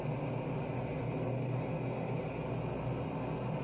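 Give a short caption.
Playback of a heavily amplified raw room recording: a steady low hum and hiss.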